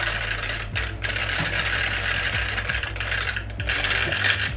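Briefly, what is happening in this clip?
Homemade magnetic stirrer, a PC power-supply fan spinning a magnet under a small plastic cup of liquid, running at full speed.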